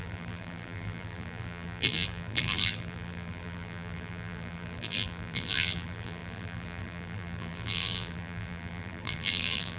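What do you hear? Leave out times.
Steady low rumble of a commercial kitchen, with about a dozen sharp metal clinks and scrapes of a ladle and dishes at irregular intervals.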